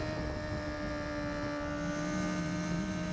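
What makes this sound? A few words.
race car engine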